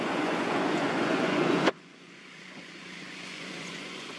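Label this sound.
ambient noise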